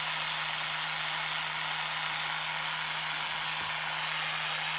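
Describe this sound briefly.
Gas blowtorch flame burning with a steady, continuous hiss as it heats a small sheet-metal part to a glow.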